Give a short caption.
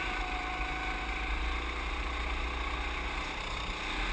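Racing kart engine running hard, its pitch rising and falling again and again as the kart accelerates out of corners and lifts into them, over a steady low rumble.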